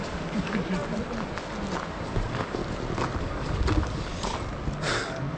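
Footsteps crunching on a gravel path, irregular sharp steps a few a second, with faint voices of people talking in the background.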